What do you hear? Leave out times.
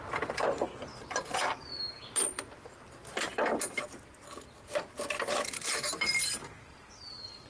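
Irregular metallic clinks and knocks as a bolted-on metal engine mount bracket plate is worked loose and wiggled up out of a crowded engine bay, knocking against the parts around it. The clinking comes in clusters with short quieter pauses.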